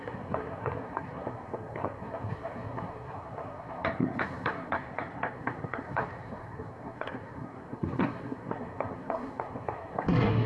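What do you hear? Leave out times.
Celebratory gunfire from rifles and handguns mixed with fireworks bangs across the city, the reports echoing off buildings.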